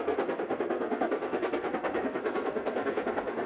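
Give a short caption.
Steam locomotive running with its train.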